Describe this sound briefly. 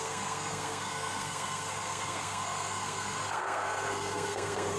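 Stand mixer running steadily, whipping eggs and sugar nearly to the ribbon stage.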